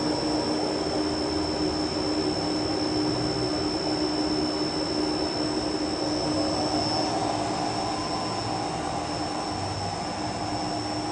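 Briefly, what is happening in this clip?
AXA FBZ 600 CNC machining centre running with its large cutter head spinning: a steady machine hum with a constant high whine.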